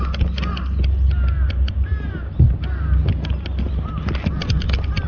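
Crows cawing again and again, short rising-and-falling calls, over a steady low rumble and a scatter of sharp clicks.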